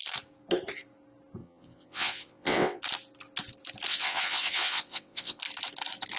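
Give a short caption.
Foil wrapper of an Upper Deck Artifacts hockey card pack crinkling and tearing as it is handled and pulled open.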